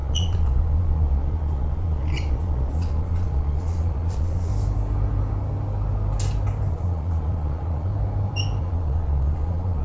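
Caged lorikeets giving four short, high squeaks spread through the stretch, with a few faint clicks between, over a steady low hum.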